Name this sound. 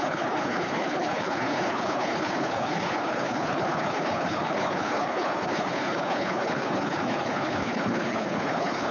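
stream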